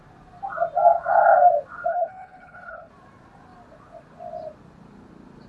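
Spotted dove cooing: one short phrase of coos about a second in, then a few fainter notes trailing off.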